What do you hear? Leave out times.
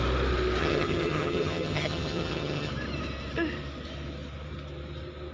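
Small pickup truck loaded with oil palm fruit bunches driving past close by on a muddy dirt road.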